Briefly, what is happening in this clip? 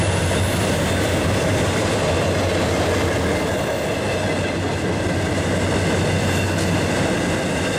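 A freight train of autorack cars rolling past, a steady rush of wheel and rail noise.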